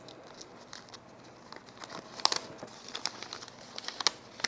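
Crinkling of small plastic and paper packaging being handled, with a few sharp light clicks of small parts and packaging.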